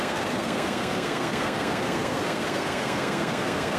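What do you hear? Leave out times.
Steady rushing of a mountain river in white water.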